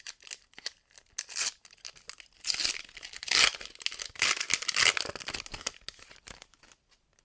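Foil wrapper of a 2024 Panini Score football card pack being torn open and crinkled by hand, the loudest tearing and crackling about two and a half to five seconds in, then lighter rustling as the cards come out.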